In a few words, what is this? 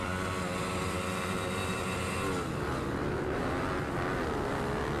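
motorcycle engine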